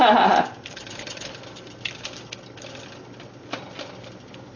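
A woman's voice trails off in the first half-second, then scattered faint taps and crinkles as a silicone basting brush dabs sauce onto eggplant on aluminium foil.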